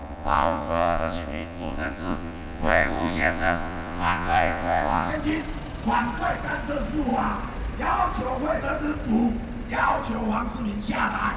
100台灣台北市中正區幸福里 - Protest Speech
Opposite side of the road, Opposition leaders, Speech shows that the Government is chaos, Binaural recordings, Sony PCM D50 + Soundman OKM II